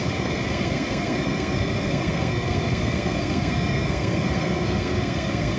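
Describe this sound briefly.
Air conditioner running steadily: an even rushing noise of the fan and airflow, with faint steady high tones over it.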